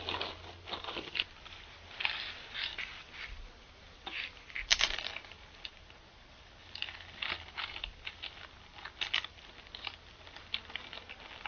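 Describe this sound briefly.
Close rustling and crinkling of items being handled, a stream of short irregular crackles and clicks, over a steady low hum.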